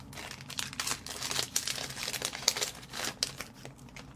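Foil wrapper of a hockey card pack crinkling and crackling as it is handled and torn open by hand. The crackle dies down about three and a half seconds in.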